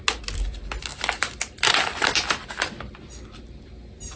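Foil tea pouch crinkling and crackling as it is handled and opened, dying away about three seconds in.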